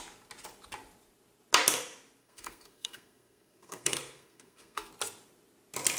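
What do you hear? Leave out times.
RAM modules being removed from a motherboard: about ten sharp plastic clicks and clacks at uneven gaps as the DIMM slot latches are snapped open and the sticks pulled out and set down.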